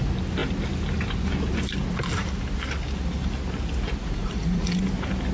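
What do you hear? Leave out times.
Close-up biting and chewing of crispy fried chicken, with many small crunches and mouth clicks.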